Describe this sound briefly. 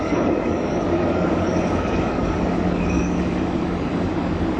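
SP1900 electric train pulling out of the station behind platform screen doors.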